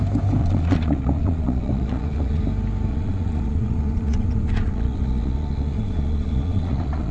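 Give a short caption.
An engine running steadily with a low hum and a pulsing drone.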